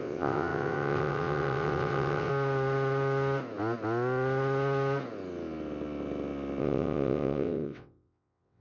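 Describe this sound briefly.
Small two-stroke engine of a Chinese grass trimmer idling.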